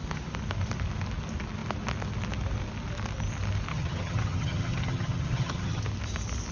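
Light rain pattering on tree foliage: a steady soft patter with many small scattered drips.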